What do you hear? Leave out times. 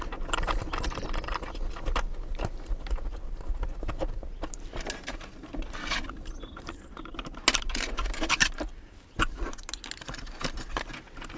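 Small plastic and metal parts handled on a wooden table: irregular clicks, taps and light rattles from a Juntek VAT-1300 shunt's plastic case, circuit board, bolts and ring-terminal cables as it is taken apart and its cables reconnected.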